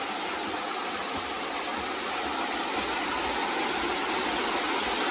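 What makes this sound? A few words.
stream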